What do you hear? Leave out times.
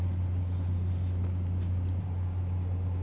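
Diesel train engine running with a steady low hum under general platform noise.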